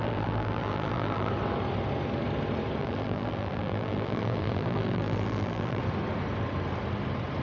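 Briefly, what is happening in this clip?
Road traffic.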